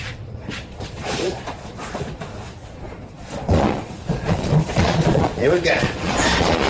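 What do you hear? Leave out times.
Cardboard boxes being handled.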